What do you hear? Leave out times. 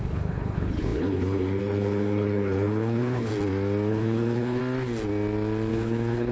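Braaap Moto4 motorcycle engine on the move.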